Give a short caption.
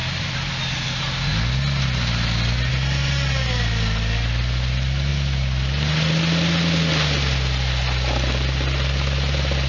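Off-road vehicle's engine idling.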